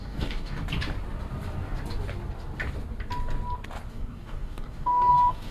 Laan van Vlaanderen, Amsterdam, Netherlands - (297 BI) Morning birds and tram
Binaural recording of morning birds, while waiting for the tram (that arrives sooner than expected).
Recorded with Soundman OKM on Sony PCM D100
Noord-Holland, Nederland, 17 September 2017, 09:32